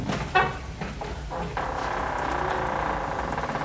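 A few faint short knocks, then, a little under halfway in, a steady mechanical hum with a fast flutter starts and keeps going.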